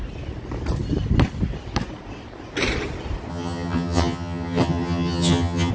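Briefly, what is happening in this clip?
A basketball being dribbled on a hard outdoor court.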